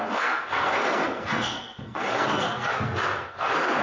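Notched steel trowel scraping and combing tile adhesive across a concrete floor in repeated strokes, with a short pause about one and a half seconds in.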